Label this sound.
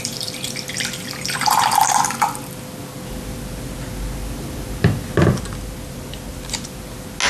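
pouring water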